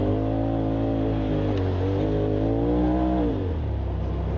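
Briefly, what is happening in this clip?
Polaris RZR side-by-side engine running at trail speed, its pitch rising and falling again and again as the throttle is worked.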